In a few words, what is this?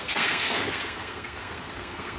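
forging hammer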